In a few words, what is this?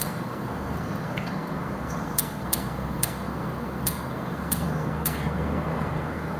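bicycle wheel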